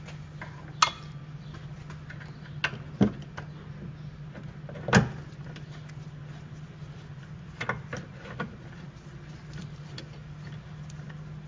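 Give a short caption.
Scattered metallic clinks and knocks, about eight with pauses between, from a socket wrench on the bolts of a Land Rover Discovery 3's propeller shaft centre bearing as it is unbolted.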